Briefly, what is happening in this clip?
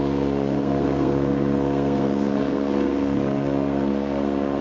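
Cruise ship's horn sounding one long, loud, steady blast, several tones at once.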